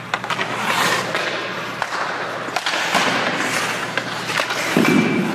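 Ice-hockey goalie's skate blades scraping and carving on the ice as he shuffles across the crease, with several sharp clicks and knocks of stick and gear. Near the end comes a heavier thud as his pads drop onto the ice into a butterfly.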